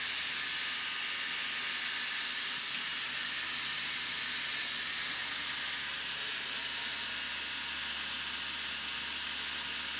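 CNC router with a boring head and saw unit running: a loud, steady, high-pitched whine with hiss that does not change.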